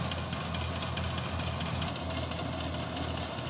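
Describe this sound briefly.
Tractor-powered wheat thresher running steadily: the tractor engine's low, even hum under the noisy rush of the threshing machine as wheat sheaves are fed in.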